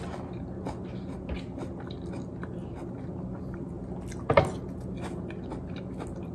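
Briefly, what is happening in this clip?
A metal spoon clinking and scraping on a ceramic plate and bowl, scattered short clicks, with a person chewing food. A steady low hum runs underneath.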